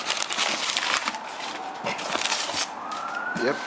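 Cardboard shipping box being pulled open by hand: a dense run of crackling, scraping rustles as the flaps are worked open. A distant siren wails faintly behind it, rising in pitch near the end.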